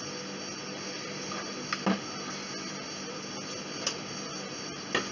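A few sharp knocks and clinks of kitchen utensils and dishes being handled: the loudest about two seconds in, a lighter one at about four seconds and another strong one near the end, over a faint steady hum.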